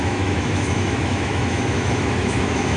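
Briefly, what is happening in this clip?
Diesel locomotive No. 4545 running at a steady low drone as it pulls slowly out along the platform.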